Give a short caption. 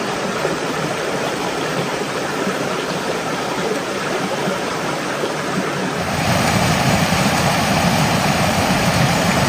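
Rocky mountain creek flowing steadily over stones.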